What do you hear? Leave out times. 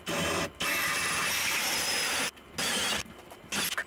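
Cordless drill running a hole saw through a wood-shingle wall, cutting in several bursts.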